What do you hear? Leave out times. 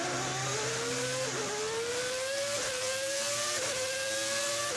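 Williams FW16 Formula One car's Renault V10 heard from onboard, accelerating hard.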